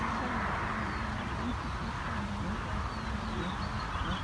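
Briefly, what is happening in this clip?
Outdoor ambience: wind rumbling on the microphone, with a few faint bird chirps.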